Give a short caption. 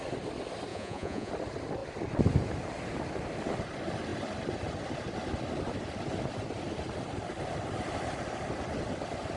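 Sea waves breaking and washing up on a sandy beach, a steady surf wash with wind on the microphone.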